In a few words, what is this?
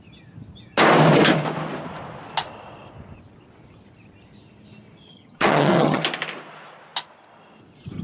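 rifle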